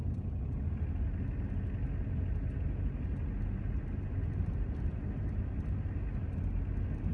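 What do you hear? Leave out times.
Car engine idling inside the cabin while stopped.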